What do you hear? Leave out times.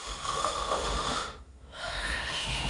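A woman's mock snoring as she pretends to fall asleep: slow, noisy breaths, one long one fading out, with short pauses between them. A sung note ends just as it begins.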